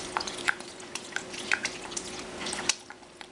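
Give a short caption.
Metal spoon stirring ground roasted peanuts and fish sauce in a ceramic bowl: repeated clinks and scrapes against the bowl.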